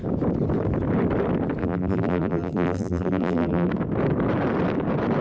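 Strong wind buffeting the microphone, a steady low rumbling rush that flutters rapidly.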